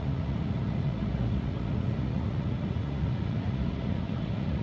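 Steady jet cabin noise during the climb after takeoff: the Embraer 175's twin turbofans and the rush of air past the fuselage, mostly a deep even rumble with a fainter hiss above it.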